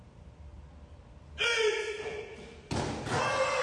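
A karateka's loud kiai shout about one and a half seconds in, then a sharp thud of a bare foot or body hitting the foam mat, with a second loud shout overlapping it near the end.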